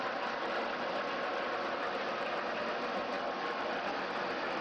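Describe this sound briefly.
Sprout Junior feeder conditioner running, its screw-flighted shaft turning in the trough: a steady, unchanging mechanical running noise with a faint steady tone in it.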